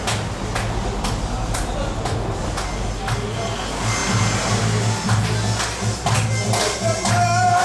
Berlin: Vermessungspunkt Friedelstraße / Maybachufer - Klangvermessung Kreuzkölln ::: 24.09.2010 ::: 01:23
Berlin, Germany, 24 September